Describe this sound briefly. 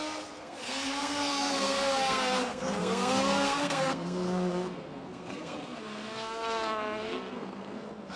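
Two drift cars running in tandem, their engines revving up and down hard as they slide, with tyre squeal.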